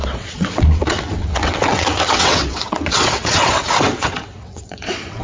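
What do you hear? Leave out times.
Cardboard box and packaging of a LEGO set being opened by hand.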